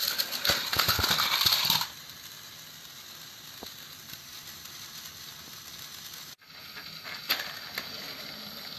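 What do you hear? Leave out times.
Battery-powered toy trains running on plastic track: the small electric motors whir with a fast, steady clicking rattle of gears and wheels that grows louder and fainter as the engines move along. A few sharp clicks stand out.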